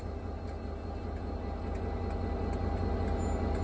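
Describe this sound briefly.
KiwiRail diesel-electric locomotive idling with a steady low engine rumble.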